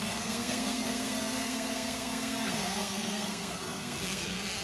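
Dirt bike engine running at high, steady revs; its pitch drops sharply for a moment about three seconds in, then climbs back.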